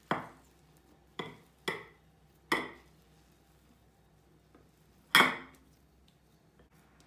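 Five sharp knocks, each with a short ring, as a glass mixing bowl is handled on a granite countertop while bread dough is tipped out of it. The last knock, about five seconds in, is the loudest.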